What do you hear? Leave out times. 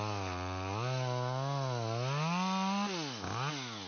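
Chainsaw running at high revs and cutting, its pitch sagging and recovering again and again under load.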